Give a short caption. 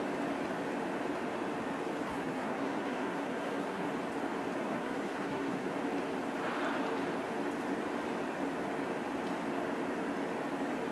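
Steady room tone: a low hiss with a faint steady hum.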